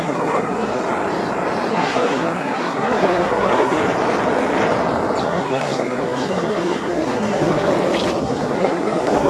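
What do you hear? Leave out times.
Handheld gas blowtorch on a screw-on gas cartridge burning steadily with a continuous hiss as its flame scorches the surface of carved wood.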